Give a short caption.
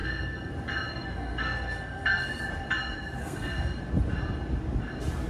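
NJ Transit multilevel push-pull train arriving at a station platform, cab car first, with low wheel and motor rumble.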